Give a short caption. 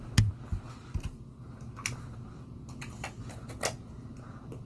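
Scattered light clicks and taps of small objects being handled on a table.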